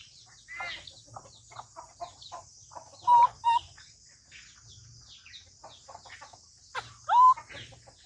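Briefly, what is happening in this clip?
Chickens clucking and small birds chirping over a steady high-pitched insect drone. A few louder, short calls stand out.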